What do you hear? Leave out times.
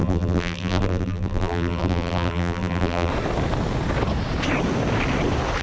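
Strong wind buffeting the microphone on an open boat, a dense low rumble that surges and eases unevenly.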